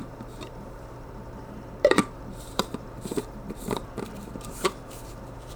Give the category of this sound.
Sound effects > Objects / House appliances